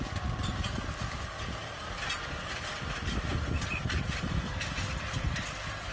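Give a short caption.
Kubota M6040SU tractor's four-cylinder diesel engine running steadily under load while pulling a disc harrow through dry soil, with scattered clanks and rattles from the discs and frame.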